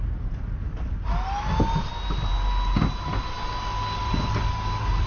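Cordless stick vacuum switching on about a second in, its motor whine rising in pitch as it spins up and then holding steady while it is worked over the floor, with a few faint knocks.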